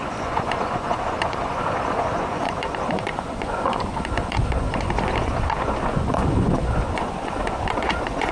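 Mountain bike rolling over rough dirt and gravel, with tyre crunch and frequent sharp clicks and rattles from the bike and loose stones. A low rumble rises about halfway through.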